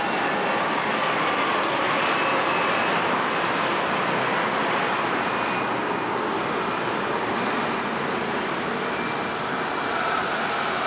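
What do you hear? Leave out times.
Airbus A320-200 jet engines at takeoff power as the airliner climbs away: a steady rushing jet noise with faint whining tones that shift slowly in pitch.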